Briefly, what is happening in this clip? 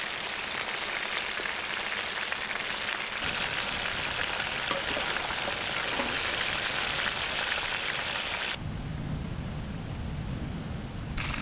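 Hot oil sizzling under a whole black pomfret frying in a large pan, with sharp crackles as fresh curry leaves go into the oil.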